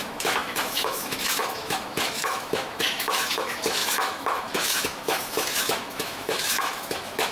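Pestle pounding papaya salad in a mortar at a steady pace of nearly two strokes a second, with lighter clatter between the strokes.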